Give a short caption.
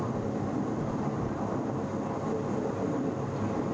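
Electric rack railcar of the Pilatus Railway running along its cogwheel track on a 48% gradient, heard from inside the front cab: a steady rumble with a faint steady hum.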